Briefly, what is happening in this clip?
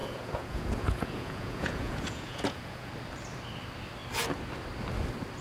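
Plastic body-filler spreader working filler onto a truck cab's sheet-metal pillar: light scraping.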